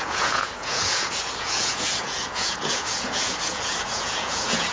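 A steady rustling, rubbing hiss that swells and fades in short surges.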